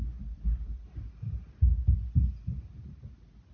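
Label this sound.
footsteps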